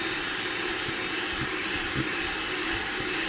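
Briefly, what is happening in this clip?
Electric hand mixer running at a steady speed, its wire beaters whisking egg-and-sugar batter as cream is blended in.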